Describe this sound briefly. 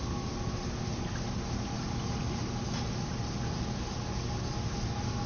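A steady mechanical hum made of several steady tones over a constant noise bed, with faint indistinct voices and a few light clicks.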